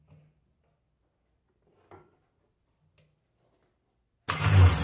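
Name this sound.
starter motor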